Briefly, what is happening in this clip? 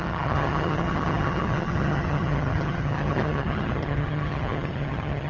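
DAF XF truck's diesel engine running as the truck rolls slowly, a steady low engine noise with no break.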